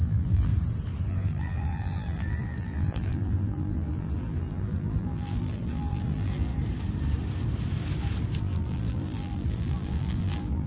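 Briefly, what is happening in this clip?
A rooster crowing over a steady, high-pitched insect drone that pulses now and then.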